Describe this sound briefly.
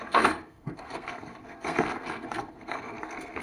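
A ring of keys jangling and rattling as it is handled.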